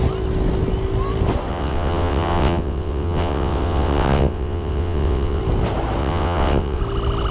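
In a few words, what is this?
dirt bike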